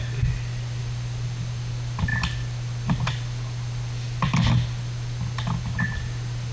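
Scattered clicks and taps of a phone and desk being handled, with the loudest cluster of knocks about four seconds in. There are three short beeps, near the start, in the middle and near the end. A steady low hum runs underneath.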